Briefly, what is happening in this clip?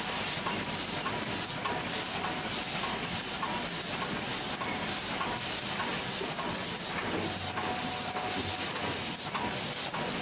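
Automatic cartoning machine running at production speed: a steady, dense mechanical clatter of rapid clicks over a constant hiss, with faint steady tones that come and go.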